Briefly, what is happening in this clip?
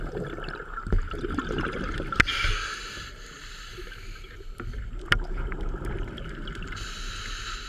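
Underwater sound heard through a diving camera's housing: a muffled low rumble and water sloshing with scattered sharp clicks and knocks, over a steady thin whine.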